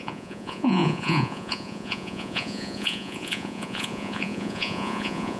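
Cooked king crab leg shell being cracked and pried apart by hand: scattered small sharp clicks and snaps of the shell. About a second in there is a brief low vocal hum.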